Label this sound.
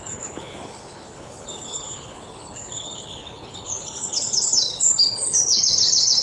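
bird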